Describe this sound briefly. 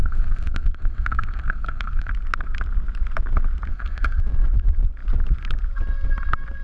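Mountain bike descending a rough, wet dirt trail, heard from a rider-mounted camera: steady wind buffeting the microphone, with constant rattling and knocking from the bike over the bumps.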